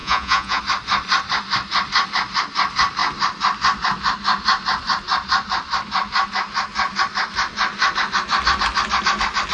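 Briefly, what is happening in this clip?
Sound decoder of a Märklin H0 BR 56.2-8 model steam locomotive giving rapid, even steam chuffing from its small speaker.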